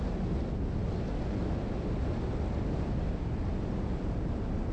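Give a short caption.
Steady low rumble of a vehicle on the move: road, tyre and engine noise with wind.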